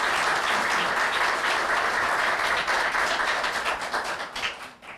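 A roomful of people applauding, many rapid overlapping hand claps, fading out near the end.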